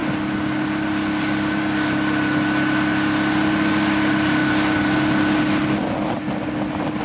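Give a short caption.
Fishing boat's motor running steadily under way, a steady hum with a higher whine above it, with wind buffeting the microphone.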